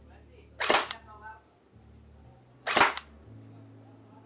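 Tiangong ARP9 v2 electric gel blaster fired on semi-auto through a chronograph: two single shots about two seconds apart, each a short sharp crack of the gearbox cycling.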